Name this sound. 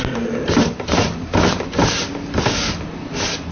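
scrubbing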